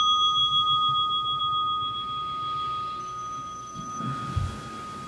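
A meditation bell struck once, ringing on with a slow, wavering fade, marking the end of the meditation period. About four seconds in, cloth rustles and there is a soft thump as the meditator bows forward to the floor.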